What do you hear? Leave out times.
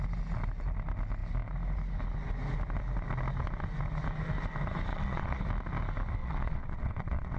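Enduro stock car's engine running under race load, heard from inside the car over steady road and wind noise, with other race cars running close by.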